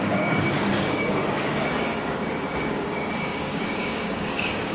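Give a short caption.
Toilet flush water rushing in a steady stream.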